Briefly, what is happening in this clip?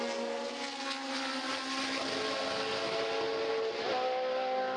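Several historic Formula 1 cars at racing speed, the March 751's Ford-Cosworth DFV V8 among them, their engine notes overlapping. The pitch climbs as they accelerate through the gears and drops as they brake and change down for the corner, again and again.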